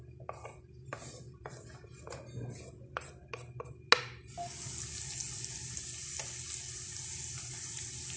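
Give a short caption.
Sliced onions frying in hot oil in a non-stick pan.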